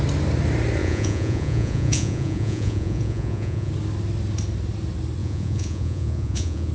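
Hand pruning shears snipping twigs, about six short sharp clicks spread out, over a steady low hum.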